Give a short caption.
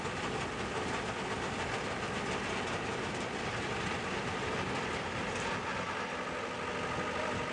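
SINA NBS-2D rice combine harvester running steadily, its engine and grain-unloading spout working as threshed paddy pours into sacks.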